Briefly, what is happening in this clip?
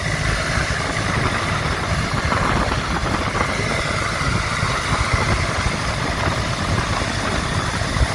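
Eicher 485's three-cylinder diesel engine running steadily under load as it tows a loaded trolley at road speed, heard from a vehicle alongside, mixed with steady rushing road and wind noise.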